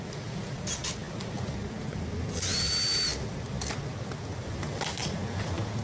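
Handling clicks and knocks as a rice cooker is unplugged from a power meter and lifted, with a brief high-pitched whir about two and a half seconds in, over a steady low hum.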